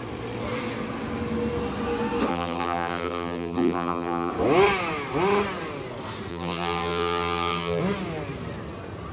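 Two-stroke chainsaw engines idling and then revving in several quick blips, the pitch rising and dropping back each time, from about three and a half seconds in.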